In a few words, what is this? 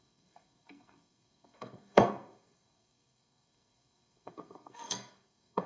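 metal parts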